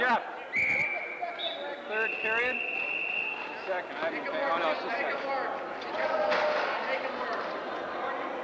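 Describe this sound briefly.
Wheelchair rugby play on a hardwood gym floor: a ball bouncing, sport wheelchairs knocking and clattering, and indistinct voices echoing in the hall.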